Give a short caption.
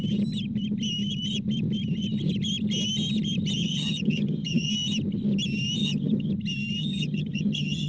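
Ospreys calling in a steady stream of rapid, high, wavering chirps, over a steady low rumble of wind on the microphone.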